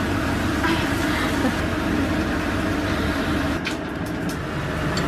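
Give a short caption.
Stir-frying in a stainless steel wok of cabbage, tofu puffs, oysters and mushrooms: a steady low rumbling hiss of frying under a running kitchen extractor.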